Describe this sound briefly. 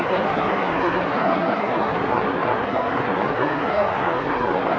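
The Maule M7-260 amphibian's engine and propeller run steadily on the descent to a water landing, under heavy wind rush on an outside-mounted microphone.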